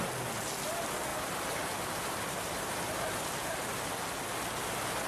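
Heavy rain pouring down on wet tarmac and parked cars, a steady hiss.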